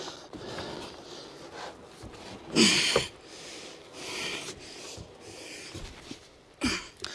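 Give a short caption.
Irregular knocks, scrapes and rubs of PVC electrical conduit being pulled back through the wall cavity, with a person breathing hard.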